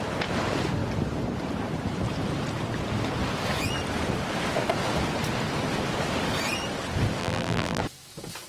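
Wind buffeting the microphone over the rush of choppy water along the hull of a sailing yacht under way. It cuts off abruptly near the end.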